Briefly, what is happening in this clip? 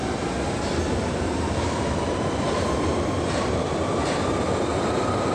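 London Underground 1992 Stock Central Line train pulling out of a deep-level platform and gathering speed.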